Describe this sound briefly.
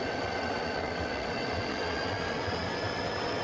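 Norfolk Southern freight train with EMD SD40-2 locomotives rolling past, its steel wheels squealing steadily in several high tones over the rumble of the cars.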